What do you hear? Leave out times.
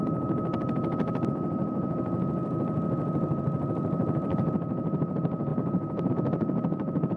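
Helicopter in flight heard from inside the cabin: a loud, steady, rapid beat of the rotor blades over a dense low roar, with a constant high whine running through it.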